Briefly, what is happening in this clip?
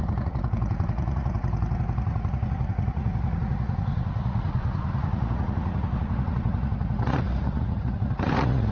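2012 Harley-Davidson Street Glide's V-twin with an aftermarket Cobra exhaust.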